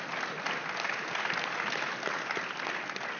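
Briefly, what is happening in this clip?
Audience applauding.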